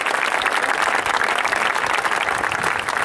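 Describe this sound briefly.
Crowd applauding in a steady, sustained round of clapping.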